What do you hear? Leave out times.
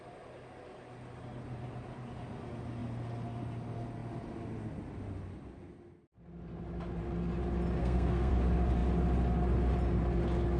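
Electric rack-railway car of Genoa's Granarolo line.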